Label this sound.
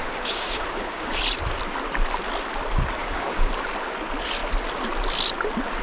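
stream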